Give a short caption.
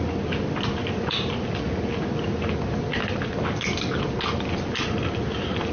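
People chewing dumplings: irregular smacking and clicking mouth sounds.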